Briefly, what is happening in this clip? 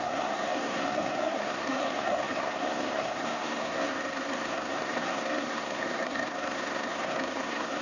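Kawasaki BK-117 helicopter's twin turbine engines and main rotor running steadily while it sits on the helipad, with a steady high whine above the rotor noise.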